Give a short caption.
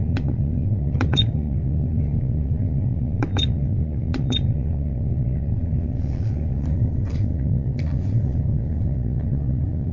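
Steady low rumble of a car engine heard inside the cabin, with a dozen or so sharp short clicks scattered through, from the buttons of a mirror-mounted dashcam being pressed.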